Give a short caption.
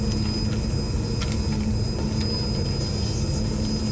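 Techik IMC-230L checkweigher running: a steady mechanical hum with a thin high whine, and a few faint clicks as a pack crosses the weighing conveyor.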